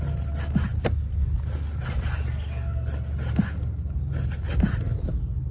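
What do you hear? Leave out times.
Knife filleting hairtail fish: irregular cutting and scraping strokes with a few sharp ticks, over a steady low hum.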